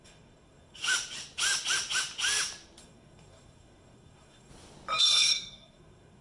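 Power drill driving a screw into a rear oil passage plug of a small-block Chevy 305 block, in five short trigger bursts whose pitch rises and falls, followed about four and a half seconds in by one louder, shriller squeal of metal.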